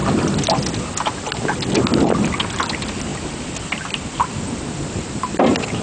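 Canoe paddling: uneven water splashing and dripping with small scattered clicks, a louder swell of water about halfway, and one sharp knock near the end.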